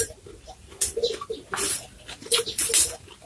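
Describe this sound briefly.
Close eating sounds: irregular wet chewing and lip smacks, mixed with crisp rustling and crackling of raw leafy greens handled, torn and folded by hand.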